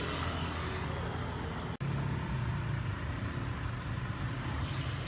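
Street traffic: a steady low hum of vehicle engines running nearby. It drops out for an instant about two seconds in.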